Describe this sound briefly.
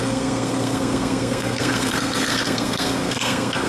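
Irregular plastic clicks, taps and short scrapes of a toy RC car being worked apart by hand, in scattered bunches with a few sharper snaps, over a faint steady hum.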